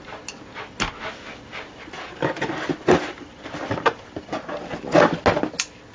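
Cardboard shipping box being opened by hand: flaps folded back and packing lifted out, with scattered rustles and scrapes and a few sharp knocks, the loudest about five seconds in.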